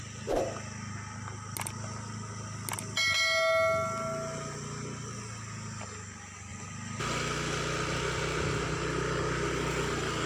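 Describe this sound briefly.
A few sharp knocks.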